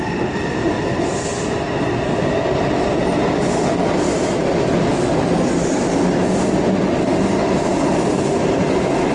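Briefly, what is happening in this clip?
Taipei Metro C301 electric train departing a platform: a steady hum while it stands.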